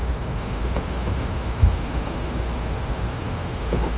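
Steady, high-pitched chorus of insects in the trees, running unchanged, with a couple of faint knocks.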